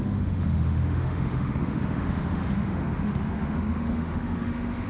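Road traffic: a steady low hum of car engines.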